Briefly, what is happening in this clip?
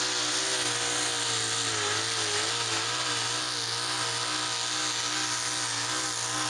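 Hot rod pulling tractor engine revving up and running hard under load, its pitch wavering as it pulls the sled.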